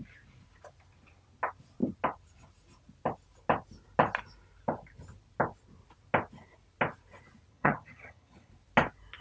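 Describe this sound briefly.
Chalk on a blackboard while letters are written.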